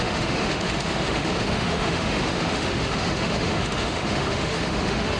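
Heavy rain falling on a car's roof and windshield, heard from inside the car as a steady, dense hiss, with the car's engine running underneath.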